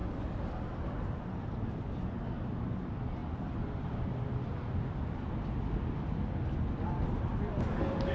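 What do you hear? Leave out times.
Indistinct chatter of museum visitors over a steady low background hum in a large stone-walled hall.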